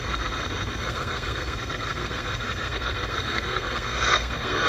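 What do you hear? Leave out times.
ATS-25 DSP shortwave receiver in AM mode being tuned up the 25-metre band.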